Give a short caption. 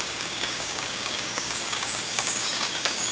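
Cloud forest ambience in fog.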